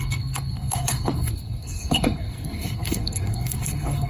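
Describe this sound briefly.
Crickets chirping steadily at one high pitch.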